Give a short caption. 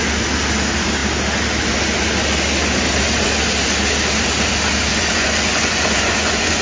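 Christ Genius Vitesse rollover car wash running, a steady rushing hiss of water spray over a car.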